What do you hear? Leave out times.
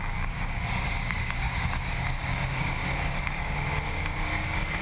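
Subaru WRX STi's turbocharged flat-four engine running hard on track, heard from a front-bumper mount under steady wind and road noise.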